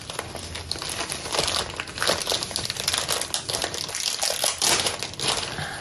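A diamond painting canvas and its plastic packaging crinkling and rustling as they are handled, with one sharp snap about four and a half seconds in.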